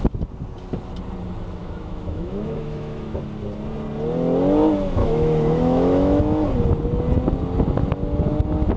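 Mercedes-AMG GLC43's twin-turbo V6, heard from inside the cabin, accelerating hard: the revs climb, fall sharply at an upshift of the nine-speed automatic about four and a half seconds in, climb again and fall at a second shift about six and a half seconds in, then run steady.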